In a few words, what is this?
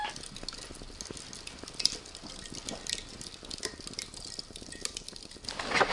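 dog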